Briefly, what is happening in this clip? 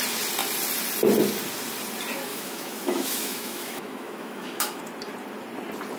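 Aloo gobhi (potatoes and cauliflower) sizzling as they fry in oil in a steel wok, with a metal spatula stirring and scraping.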